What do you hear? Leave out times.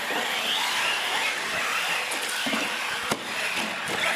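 A pack of radio-controlled UTV trucks racing on a concrete floor, their motors whining and wavering up and down in pitch as they speed up and slow down.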